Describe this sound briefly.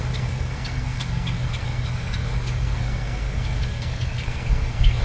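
Steady low rumble on the microphone.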